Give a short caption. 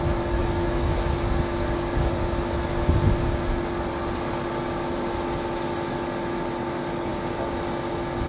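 Parked vehicle's engine idling, a steady unchanging hum over a low, uneven rumble.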